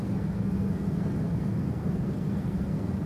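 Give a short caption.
Steady cabin noise inside a Boeing 787-9 airliner: an even rush with a low hum, without change.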